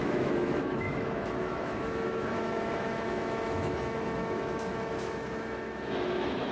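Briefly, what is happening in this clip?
Steady industrial hum and drone of a large open-die hydraulic forging press and its machinery, with several held tones and no hammer blows.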